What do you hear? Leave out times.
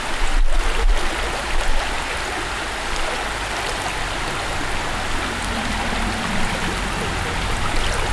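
Creek water flowing, heard from underwater through a camera's waterproof housing: a steady muffled hiss of moving water.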